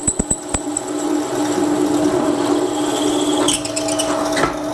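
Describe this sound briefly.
Bench drill press with a freshly sharpened 11.5 mm twist drill cutting through a thin-walled 20×20 steel tube under light feed pressure.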